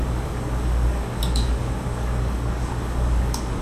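Computer mouse button clicks: a pair of clicks about one and a half seconds in, then three more just before the end, over a faint low steady hum.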